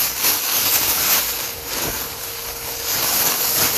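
Thin plastic shopping bag rustling and crinkling as it is handled, with soft irregular crackles.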